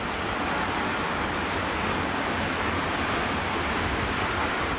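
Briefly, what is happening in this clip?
Storm-driven sea, heavy surf breaking and washing over rocks in a steady, unbroken wash, with strong wind rumbling on the microphone.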